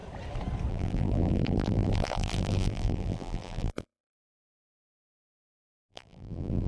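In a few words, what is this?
wind noise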